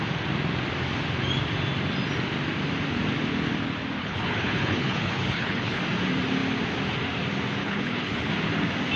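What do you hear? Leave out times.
Steady city street traffic: passing motor vehicles' engines over constant road noise.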